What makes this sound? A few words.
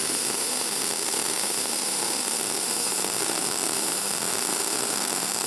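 MIG welder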